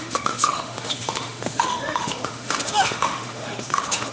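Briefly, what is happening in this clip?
Pickleball rally: repeated sharp pocks of hard paddles striking a plastic ball at irregular intervals, with voices in the background and a low steady hum.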